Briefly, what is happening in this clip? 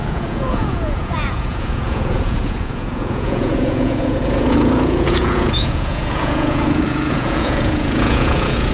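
A go-kart's engine running steadily while the kart is driven, with wind noise on the microphone and children's voices over it.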